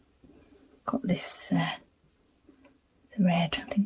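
A woman's quiet, partly whispered speech in two short bursts, about a second in and again near the end.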